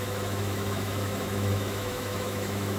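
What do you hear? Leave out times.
Hoover front-loading washing machine turning its drum slowly with a sudsy load, a steady low hum of motor or pump running throughout. This is the suds-lock stage after the first deep rinse of a cotton 90 °C wash, when excess suds keep the machine from going into a fast spin.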